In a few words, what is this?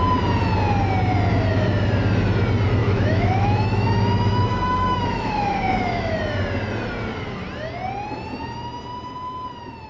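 siren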